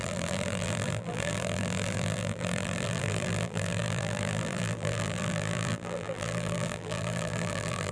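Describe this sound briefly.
The diesel engines of an Eicher 557 and a Sonalika 750 tractor run hard and steady at full load as the two pull against each other in a tug-of-war, their front wheels lifting.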